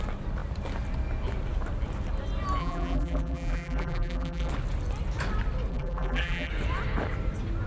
wolfsburg, autostadt, menschen + schaukeln am teich
besucher der autostadt auf schaukeln, absaugegeräusche dr teichanlage, im hintergrund klänge des wasserorchesters
soundmap:
topographic field recordings and social ambiences